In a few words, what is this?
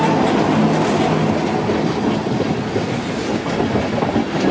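train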